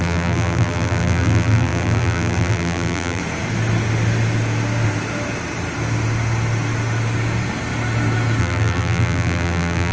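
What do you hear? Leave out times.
Steady low hum of running workshop machinery, dipping briefly now and then.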